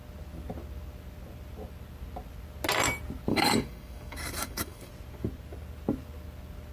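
Tools being handled on a soldering bench: two short scraping sounds about a second apart near the middle, as the tweezers are laid on the paper and the soldering iron is taken from its stand. Fainter rustles and a small click follow.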